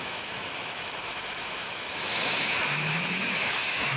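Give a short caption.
Vorwerk Kobold vacuum cleaner running.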